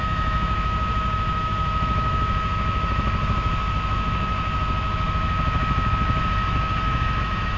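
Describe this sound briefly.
Helicopter in flight heard from inside the cabin.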